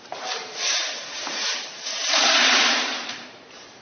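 Water poured from a stainless steel pan into a plastic bucket to make brine, in two pours, the second louder and longer, tailing off near the end.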